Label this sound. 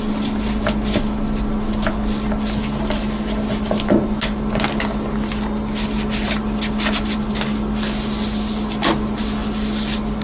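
towel wiping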